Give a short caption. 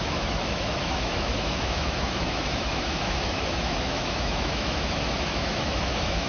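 Steady roar of the Rhine Falls: a large waterfall pouring and churning, with a deep rumble underneath.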